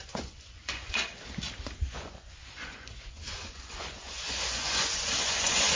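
Skis and poles on crusted snow: a few scattered soft crunches and scrapes, with a faint hiss building near the end.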